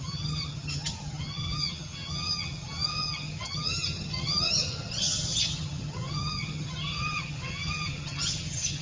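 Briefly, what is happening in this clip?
Infant macaque crying for milk.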